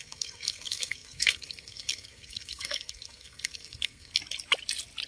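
Many small fish flapping and thrashing in shallow water, making a dense, irregular scatter of small splashes and drip-like plips.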